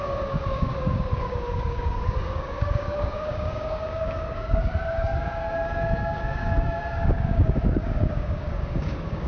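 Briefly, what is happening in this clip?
A siren wailing, its pitch sliding slowly down and back up before it fades, over the steady low rumble of street traffic.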